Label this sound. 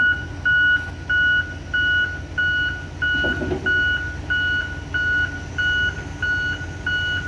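backup alarm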